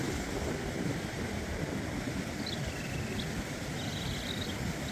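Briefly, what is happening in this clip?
Sea surf washing steadily on the shore, with wind on the microphone.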